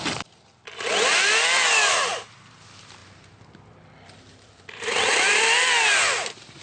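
Makita 18-volt 10-inch top-handle cordless chainsaw run in two short bursts, its electric motor whining up in pitch and winding back down each time.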